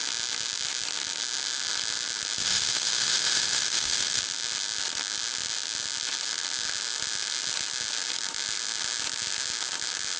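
MIG welding arc from a PTK Rilon MIG 200 GDM semi-automatic welder, burning steadily with a continuous crackling hiss. It is 0.8 mm wire short-arc welding 3 mm steel under CO2 shielding gas, torch pushed at a forward angle, throwing a little spatter.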